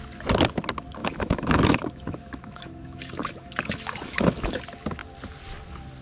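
Water splashing in a few short bursts, the longest about a second in, over faint steady held tones.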